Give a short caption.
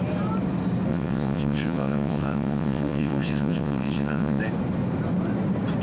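Airliner cabin noise in flight: a loud, steady, unbroken low drone from the aircraft, with voices talking over it.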